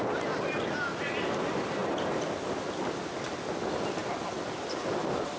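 Wind buffeting the camera microphone: a steady rushing noise, with faint shouts of players coming through now and then.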